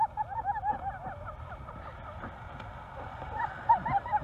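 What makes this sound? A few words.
laughter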